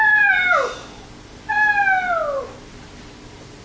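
Two long, high-pitched cries, each falling steadily in pitch over about a second: the first trails off about a second in, and the second comes shortly after.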